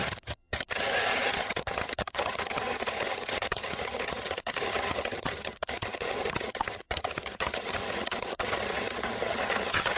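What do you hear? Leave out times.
Freight train passing at speed.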